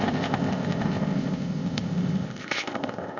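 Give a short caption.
Vehicle engine running loud and steady. It starts abruptly.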